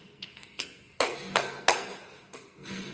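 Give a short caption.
Footsteps on a bare tiled floor in an empty room: sharp, irregular slaps and knocks, each trailing a short echo.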